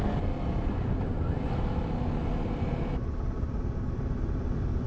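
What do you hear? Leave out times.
Kawasaki Z400 parallel-twin motorcycle engine running on the move, with wind rushing over the microphone, in several stretches joined by abrupt cuts.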